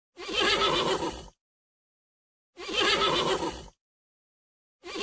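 Horse whinnying: the same one-second neigh heard three times, with dead silence between, the third starting near the end.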